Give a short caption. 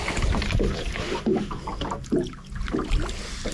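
Water slapping against the hull of a small fishing boat, with irregular knocks and handling noises as a perch and its lure are handled on deck.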